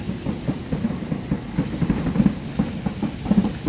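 Rushing spring water, a low, uneven rumble with choppy surges.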